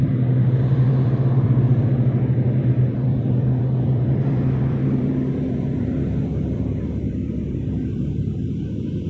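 A vehicle engine's steady low hum that fades away about halfway through, leaving a low rumble.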